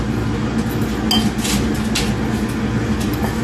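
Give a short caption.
A metal spoon clinking against a ceramic bowl a few times as dry seasoning is scooped out.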